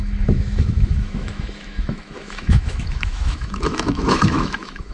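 Irregular knocks, bumps and clicks of a freshly landed fish and fishing gear being handled in a plastic kayak, with the loudest clatter about four and a half seconds in. A steady low hum stops about half a second in.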